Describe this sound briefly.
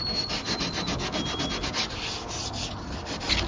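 Hand sanding of primed fibreglass with a sandpaper block: quick back-and-forth rasping strokes that knock down filler spots and roughness in the primer.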